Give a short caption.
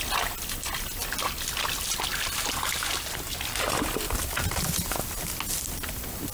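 Wild boar splashing through shallow pond water.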